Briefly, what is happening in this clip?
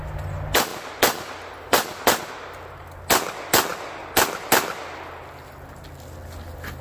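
Handgun firing a course of fire: about thirty sharp shots.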